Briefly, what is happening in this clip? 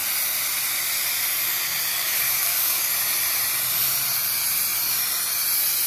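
Aerosol can of 3M corner bead adhesive spraying in one long, steady hiss, coating the inside of a plastic drywall corner bead.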